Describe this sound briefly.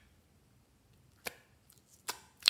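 Clear green glitter slime being pulled and poured out of a plastic container into a glass dish: about a dozen irregular sticky pops and crackles, a few of them loud.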